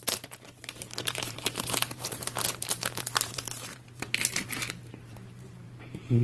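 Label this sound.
plastic sleeve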